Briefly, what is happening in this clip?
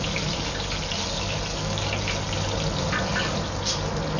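Chunks of striped bass frying in hot oil in a large round pan: a steady sizzle with scattered crackles and pops.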